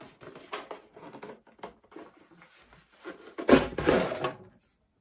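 Cardboard box being opened by hand: card flaps and packaging rubbing, scraping and clicking, with a louder rustling scrape about four seconds in as the white inner box is pulled out.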